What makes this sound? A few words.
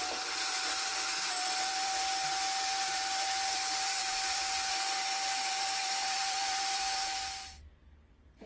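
vacuum cleaner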